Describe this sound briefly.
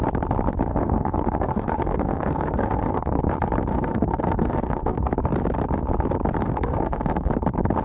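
Steady wind noise on an action camera's microphone, with the rumble of mountain-bike tyres rolling fast over a gravel road.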